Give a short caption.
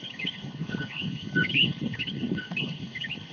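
Chorus of common coquí frogs calling.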